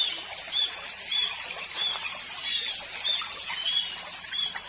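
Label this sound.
stream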